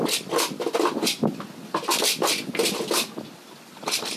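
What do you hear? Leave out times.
Irregular rustles, clicks and knocks of horse tack being handled: a leather saddle and its quilted saddle pad are taken off a horse and set on a wall rack.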